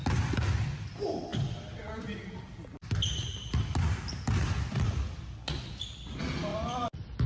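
Basketball dribbled on a hardwood court floor: a quick, uneven run of hard bounces as the player handles the ball against a defender.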